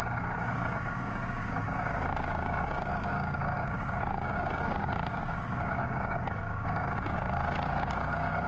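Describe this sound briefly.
Motorcycle engine running steadily under way.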